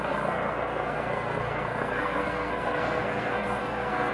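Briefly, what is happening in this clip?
Eurocopter EC155 B1 helicopter, with twin turboshaft engines and a shrouded fenestron tail rotor, approaching and passing low.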